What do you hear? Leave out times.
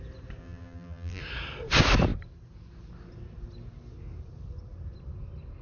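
Low, steady rumble of wind on the microphone with a faint steady hum.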